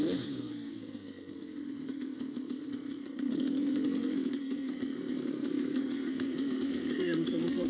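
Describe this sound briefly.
Dirt bike engine revving up and down in repeated bursts.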